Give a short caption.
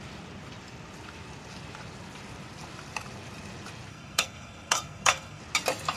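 Leafy greens stir-frying in a stainless steel pan: a steady sizzle.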